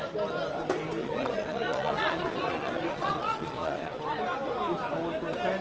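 Overlapping chatter of several voices, with a single sharp knock about a second in.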